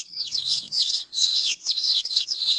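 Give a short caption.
A brood of newly arrived mixed-breed chicks (Silkie, Cochin, Brahma, Ameraucana and New Hampshire Red) peeping nonstop, many high, downward-sliding cheeps overlapping into a continuous chorus.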